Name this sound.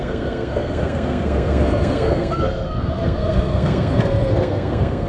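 tram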